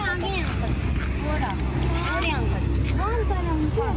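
Voices talking, not clearly spoken toward the camera, over a steady low rumble.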